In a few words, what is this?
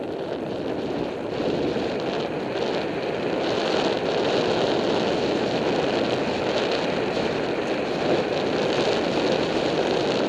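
wind noise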